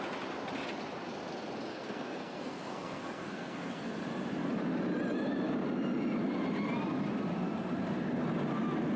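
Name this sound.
roller coaster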